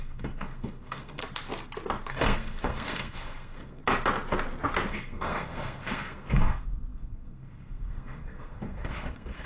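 Hockey card packs being handled and torn open, with foil wrappers crinkling and cards and packaging rustling on a counter in irregular bursts. A single loud knock comes about two-thirds of the way through.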